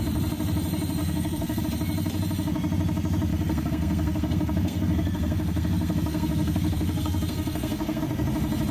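An engine-like motor running steadily and loudly, with a fast, even pulse.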